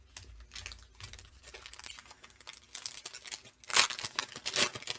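Crinkling and tearing of a foil trading-card pack wrapper, louder about four and five seconds in, with light clicks of cards being set down on the desk.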